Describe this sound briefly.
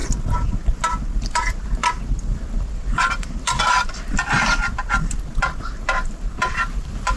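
Metal spoons clinking and scraping in a pan as food is eaten from it.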